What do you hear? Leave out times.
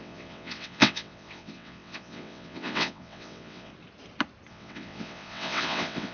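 A few sharp knocks and clicks.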